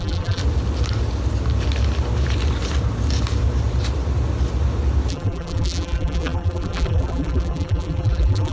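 Thin plastic freezer-bag sheet being peeled off a wet pressed corn tortilla: faint scattered crinkles and small sticky clicks over a low steady hum.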